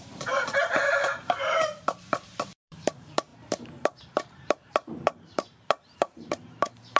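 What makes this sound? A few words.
mortar and pestle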